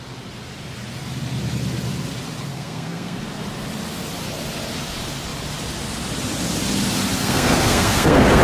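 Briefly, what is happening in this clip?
Thunderstorm.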